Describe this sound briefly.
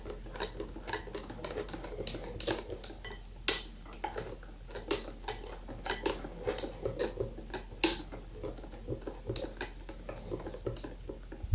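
A metal wire whisk stirring melted chocolate and cream in a glass bowl: soft wet swishing with irregular light clicks of the tines against the glass.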